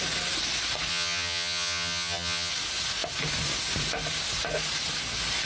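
Vegetables (strips of bell pepper and carrot, with ginger, onion and garlic) sizzling steadily in hot oil in a pan, stir-fried with a metal spoon that knocks and scrapes against the pan every half second or so.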